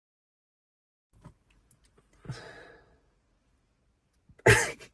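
Dead silence at first, then faint clicks and a soft breath-like sound inside a car; near the end comes a short loud burst, followed by a few small clicks.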